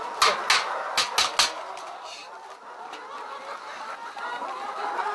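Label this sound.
chickens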